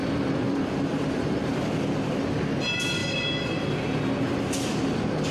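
Steel rolling mill machinery running with a steady industrial rumble and hiss. A high metallic ringing starts about three seconds in and fades, and two short knocks come near the end.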